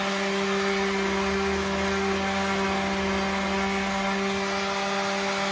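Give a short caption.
Corded electric orbital sander running against the steel lawn mower deck, a steady motor hum over a gritty sanding hiss as it strips paint and rust.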